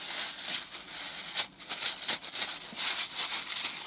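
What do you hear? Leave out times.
Epoxy-coated brass pen tube being pushed and twisted into the drilled hole of a walnut pen blank.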